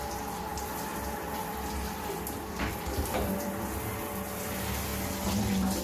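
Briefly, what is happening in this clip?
Handheld shower head spraying a steady stream of hot water onto a glass shower screen and tiles: a continuous hiss and patter of spray.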